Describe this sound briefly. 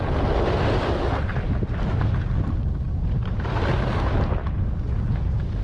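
Wind buffeting the microphone of a skier going downhill, a steady low rumble.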